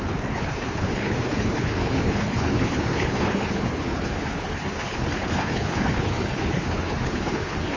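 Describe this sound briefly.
Creek water rushing steadily over rock ledges.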